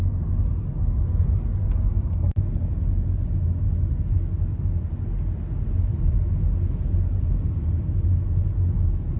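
Car driving, heard from inside the cabin: a steady low road and engine rumble. It drops out for an instant about a third of the way in.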